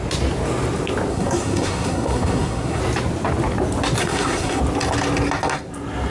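Handling noise from a power cord and plug being worked on a countertop: scattered clicks and knocks over a steady rushing background, the clicks thickest just past the middle.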